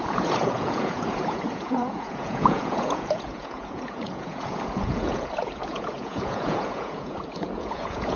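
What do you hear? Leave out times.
Rushing, uneven wash of water and wind noise that swells and fades throughout, typical of riding in an open boat on a river.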